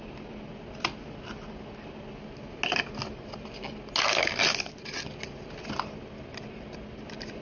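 Small white paper mystery wrapper from a Mini Brands capsule being torn open and crinkled by hand: a few short rustles, the loudest about four seconds in.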